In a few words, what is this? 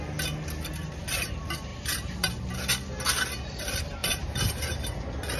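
trowel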